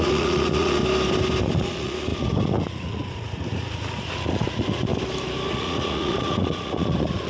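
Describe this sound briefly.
A motor vehicle's engine running steadily on the move, its hum holding one pitch with slight rises and falls, with wind buffeting the microphone.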